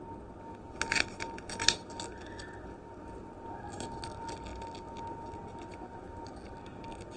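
Clear plastic lollipop wrapper crinkling and crackling as fingers peel it off the candy, in short bursts with the loudest crackles about a half and one and a half seconds in.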